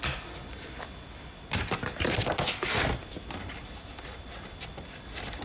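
A few soft taps and rustles of a deck of cards being handled, in short clusters with the loudest about two seconds in and quiet stretches between.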